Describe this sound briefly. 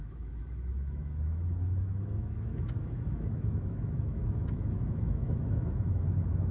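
The naturally aspirated 2.0-litre four-cylinder of a 2012 Mitsubishi Lancer GT-A with a CVT, heard from inside the cabin as the car accelerates.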